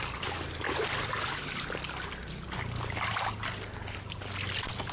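Water trickling faintly, with a single sharp click near the end.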